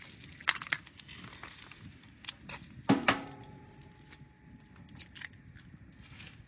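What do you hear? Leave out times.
Eggs cracked one at a time on the rim of a metal frying pan.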